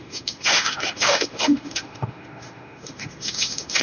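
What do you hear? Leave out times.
Trading cards being handled and dealt onto stacks on a table: bursts of rustling, sliding and light slapping of card stock and plastic holders, coming in about five clusters with short pauses between.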